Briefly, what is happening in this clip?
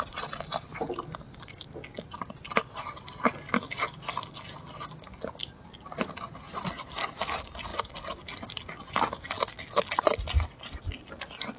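A cat chewing fish. It makes faint, irregular wet smacks and small crunches, with no steady rhythm.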